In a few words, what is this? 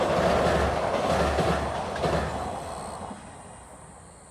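freight train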